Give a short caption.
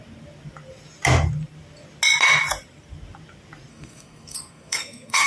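A few sharp clinks of a steel spoon against a steel pot and bowl as maize flour is tipped into boiling water.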